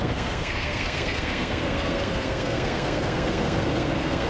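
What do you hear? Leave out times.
Onboard sound of a Sodi rental go-kart at race pace: its engine pitch rises and falls repeatedly as it accelerates and slows through the corners, over a constant rush of noise.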